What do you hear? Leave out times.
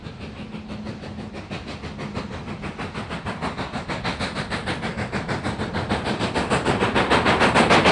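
Steam locomotive and train approaching.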